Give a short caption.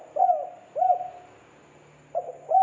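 Spotted dove cooing.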